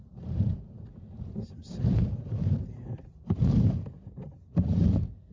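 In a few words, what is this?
sewer camera push rod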